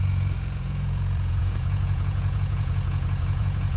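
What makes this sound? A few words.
truck engine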